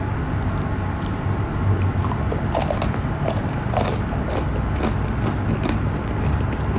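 A freshly baked walnut bread roll being pulled apart by hand: faint crackles and crisp tearing of the crust and soft crumb, loudest about three and four seconds in, over a low steady hum.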